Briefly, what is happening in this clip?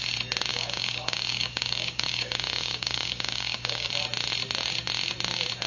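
A spark plug used as a high-voltage spark gap firing at 60 Hz, a steady rapid crackling buzz of sparks, each spark switching a capacitor discharge through a transformer. A steady low hum runs under it.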